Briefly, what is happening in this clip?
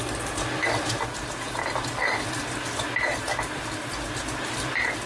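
Stone pestle grinding chillies and shrimp paste in a stone mortar (ulekan and cobek).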